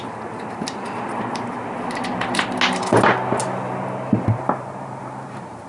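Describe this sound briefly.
Steel T-slot clamp parts and an Allen key clicking and clinking as the clamps are unbolted and lifted off a milling vertical slide. There are a dozen or so separate sharp clicks and knocks.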